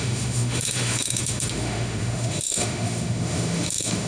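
Ratchet wrench turning a pushrod motorcycle engine over by hand at the crank nut, its pawl clicking in about four short bursts on the return strokes. The engine is being rotated to bring the piston to top dead centre on the compression stroke for a valve adjustment.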